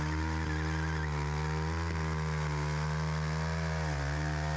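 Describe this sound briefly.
Suzuki RM-Z450's 450 cc single-cylinder four-stroke engine with an Akrapovic exhaust, revved hard during a burnout.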